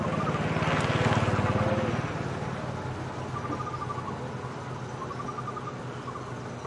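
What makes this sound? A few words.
animal calls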